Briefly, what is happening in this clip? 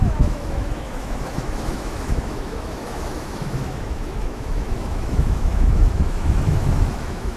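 Sea surf washing and breaking over shore rocks, with wind buffeting the microphone.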